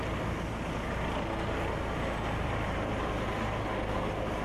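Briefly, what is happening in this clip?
Steady low rumble of a river tour boat's engine under way, with a continuous outdoor noise haze over it.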